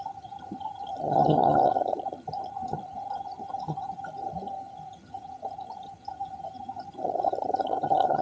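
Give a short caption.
Muffled underwater sound picked up by a camera held below the surface in shallow sea water. A faint steady hum runs under scattered faint clicks.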